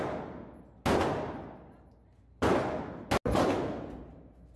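Handgun shots fired one at a time, four or five in all, the first three about a second or more apart and the last two close together, each crack followed by a long echo dying away in an indoor shooting range.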